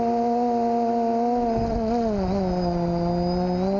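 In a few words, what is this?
quadcopter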